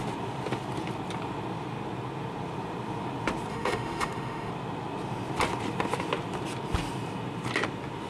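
A VHS tape box being handled and turned over in the hand: a few scattered sharp clicks and taps, the loudest near the end, over a steady low hum.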